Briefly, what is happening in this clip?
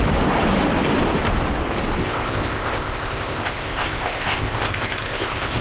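Sea water washing against breakwater rocks, a steady rushing noise with wind on the microphone.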